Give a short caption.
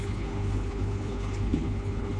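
Penguin-brand ice maker running.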